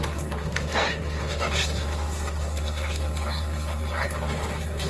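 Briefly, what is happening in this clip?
Bobcat S130 skid-steer loader's diesel engine running at a steady speed as the loader drives, with scattered light clicks and rattles.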